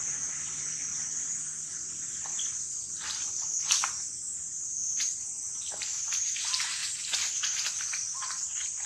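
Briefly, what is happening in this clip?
Steady high-pitched insect chorus, with scattered short clicks and rustles.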